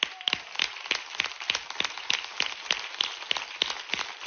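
Audience applauding, with one nearby pair of hands clapping loudly and evenly, about three claps a second, over the crowd's applause.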